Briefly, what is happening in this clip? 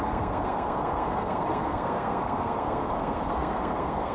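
A flock of birds calling.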